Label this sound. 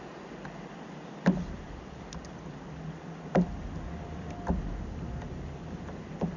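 kayak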